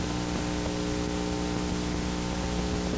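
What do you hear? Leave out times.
Steady electrical mains hum, several low buzzing tones at once, over a faint hiss, with no speech.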